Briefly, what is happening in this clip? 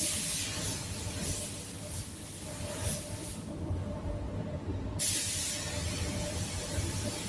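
DeVilbiss gravity-feed spray gun hissing as it sprays clear coat.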